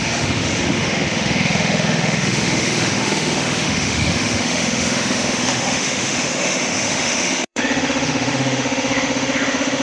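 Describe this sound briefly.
A motor runs steadily with a constant hum.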